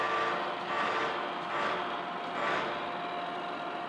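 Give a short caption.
Horizontal boring mill facing a cast iron table with a spinning cutter carrying a carbide CNMG insert: a steady whine from the machine's drive, with the scraping of the insert biting into the cast iron.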